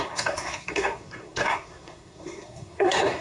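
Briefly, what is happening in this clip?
Phillips screwdriver working screws out of a motorcycle's plastic headlight cowl: scattered clicks and ticks of the tool against the screws and plastic.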